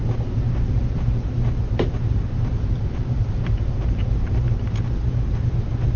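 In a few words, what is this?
hum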